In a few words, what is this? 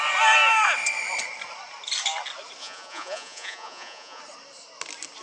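crowd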